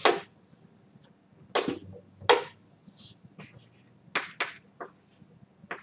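Chalk writing on a blackboard: a series of short, separate scratching strokes.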